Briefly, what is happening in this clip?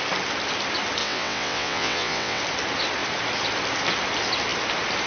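Steady rain falling, an even hiss dotted with many close individual drop impacts.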